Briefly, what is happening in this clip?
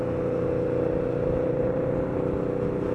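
300 cc motorcycle engine running at a steady cruising speed, a constant engine tone over wind and road noise, with no change in revs.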